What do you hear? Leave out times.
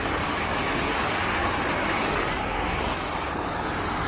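Tractor-driven groundnut thresher running steadily: the tractor's diesel engine working under load together with the churn of the threshing drum, with no breaks.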